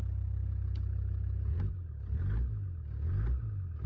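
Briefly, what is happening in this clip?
Land Rover Defender Td5's 2.5-litre five-cylinder turbodiesel, just started, idling steadily.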